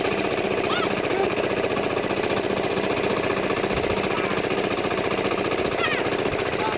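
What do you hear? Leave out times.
An engine on a fishing boat running steadily, with a fast, even clatter.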